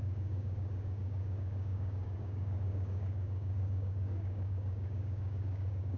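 An engine running with a steady low drone and an even rush of noise over it, with no change in speed.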